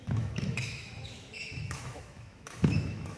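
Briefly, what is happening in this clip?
Badminton rally: sharp racket strikes on the shuttlecock.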